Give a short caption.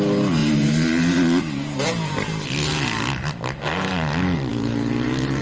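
Two-stroke motocross bike engine revving up and falling off again and again as the throttle is worked, with brief dips where it drops away.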